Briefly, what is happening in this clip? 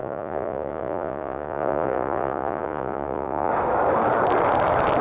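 Jet engine of a Thunderbirds F-16 fighter as it climbs overhead.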